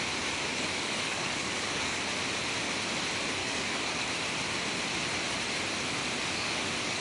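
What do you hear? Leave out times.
A waterfall in flood, swollen by flash-flood runoff: a loud, steady rush of muddy water churning over rock ledges, unbroken throughout.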